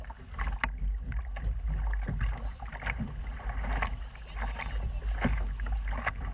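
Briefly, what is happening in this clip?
Wind buffeting the camera microphone in a steady heavy rumble, with water slapping and splashing against the hull of a small sailboat under way.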